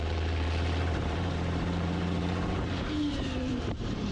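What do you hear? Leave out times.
Caterpillar 3406B diesel engine of a 1984 Peterbilt 362 cabover running under way with a steady drone.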